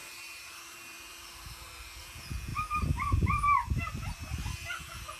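Eight-week-old puppy whining in a run of short, high, arching yelps about two and a half seconds in, with loud bumping and rustling as it squirms while held. A Dremel nail grinder hums steadily underneath.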